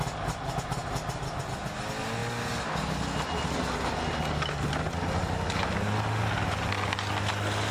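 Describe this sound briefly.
Arctic Cat snowmobile engine running steadily, its pitch drifting up and down a little.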